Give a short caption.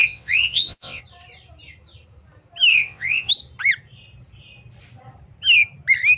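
Long-tailed shrike (cendet) singing.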